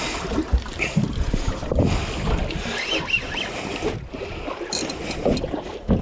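Wind buffeting the microphone on a small boat at sea, with a few dull knocks.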